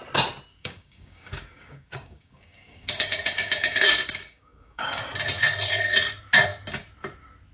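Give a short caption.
Small metal hardware clinking and rattling in several short bursts of quick sharp clicks, from handling parts while setting up a manual tire changer on a motorcycle wheel hub.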